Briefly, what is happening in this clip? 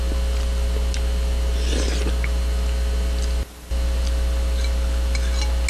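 Metal cutlery clinking and scraping against a plate while eating, with a few sharp clinks.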